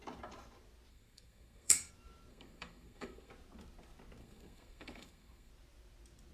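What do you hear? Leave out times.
Hand-tool work on a mobility scooter's tiller as its cover screws are undone with a screwdriver.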